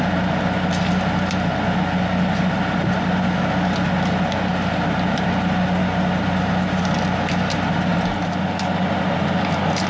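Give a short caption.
Steady hum of a small window air conditioner running, with scattered light clicks and handling noises from working raw ground beef out of its packaging.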